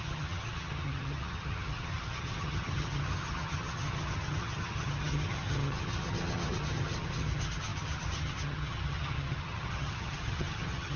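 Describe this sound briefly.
A hand scrubbing the back of a leather car seat, a steady rubbing noise over a constant low rumble.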